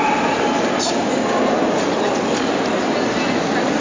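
Steady din of a crowded indoor exhibition hall: many people talking at once, blurring into one continuous noise. A short click comes about a second in.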